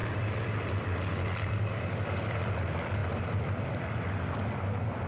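Massed formation of Spitfire and Hurricane fighters passing overhead, their piston engines blending into one steady, loud drone.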